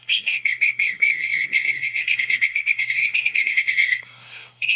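A high, warbling, chirp-like trill in quick pulses, of the kind made to catch a puppy's attention. It breaks off about four seconds in and starts again near the end.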